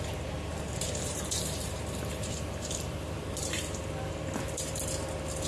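Water from a garden hose spattering and dripping off a wet golden retriever's coat onto a tiled floor, with scattered small splashes that come more often near the end, over a steady low hum.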